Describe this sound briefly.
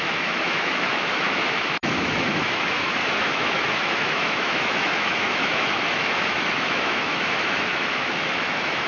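Giant waterfall pouring over a cliff: a steady, dense rush of falling water.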